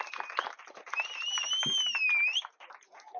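Applause: many people clapping, with a shrill whistle over it in two long wavering notes, the second rising at its end. The clapping and whistling die away about two and a half seconds in.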